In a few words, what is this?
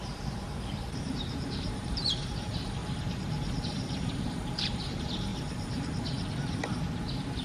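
shrike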